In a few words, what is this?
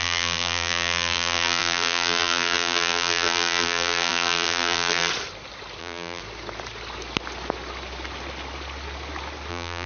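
water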